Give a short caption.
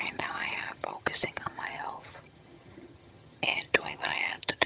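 Close-miked whispered talking in two stretches.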